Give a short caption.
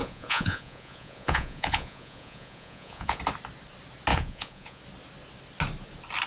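Computer keyboard keystrokes at irregular intervals, single taps and quick runs of two or three, as modelling shortcut keys are pressed.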